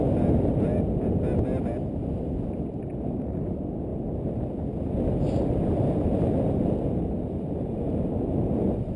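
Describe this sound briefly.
Wind rushing over the camera's microphone in flight under a paraglider.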